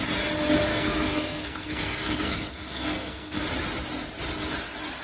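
Steady mechanical hum with a noisy wash of machinery sound, a faint low tone holding through it and a high hiss that grows stronger near the end.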